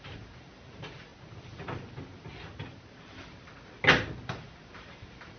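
Metal filter access panel on a forced-air gas furnace being handled and closed: light taps and scrapes, then a loud knock about four seconds in and a smaller one half a second later.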